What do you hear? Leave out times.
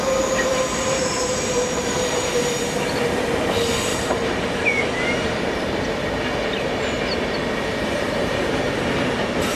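HO-scale model train running on the layout's track.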